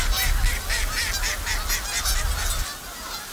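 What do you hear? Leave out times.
A flock of geese honking continuously over a heavy rumble of wind buffeting the microphone.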